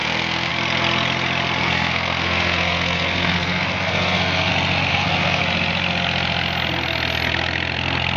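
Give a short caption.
Diesel farm tractor engine running hard under heavy load, pulling a fully loaded trolley through soft ground.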